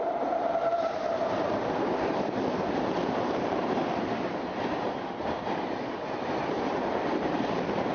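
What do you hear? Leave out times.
Express train hauled by a WAP-7 electric locomotive running through a station at speed.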